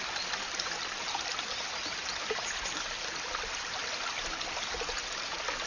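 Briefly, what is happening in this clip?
Steady recorded water ambience: an even rushing hiss with faint scattered drips and ticks, unchanging throughout.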